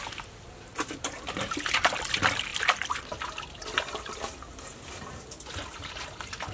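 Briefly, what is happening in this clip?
Hands rubbing and turning salted, peeled pineapples in a stainless steel basin with water: wet sloshing and squelching, with scattered knocks and clicks.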